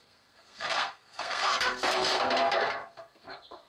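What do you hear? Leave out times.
Galvanized steel trash-can lid rattling and clanking in two loud bursts as a squirrel works it loose and off the can. Small birds chirp in short repeated runs behind it.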